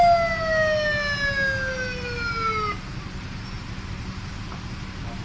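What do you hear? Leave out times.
Police siren sound.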